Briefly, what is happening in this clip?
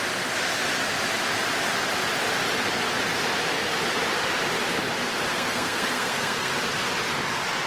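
Rubber-tyred Montreal Metro train pulling out of the station and running past, a steady rushing noise with some low hum.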